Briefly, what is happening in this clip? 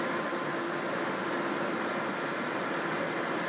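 Steady, loud drone of machinery on an industrial french-fry processing line with a continuous fryer and mesh conveyor, with several constant humming tones over even noise.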